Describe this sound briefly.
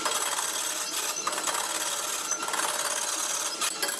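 Wood lathe spinning a large wooden blank while a hand-held turning tool cuts into it: a loud, steady rattling chatter of tool on wood, made of dense rapid clicks.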